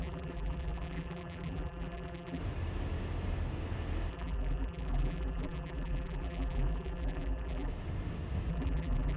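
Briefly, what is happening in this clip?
Wind buffeting a phone's microphone outdoors.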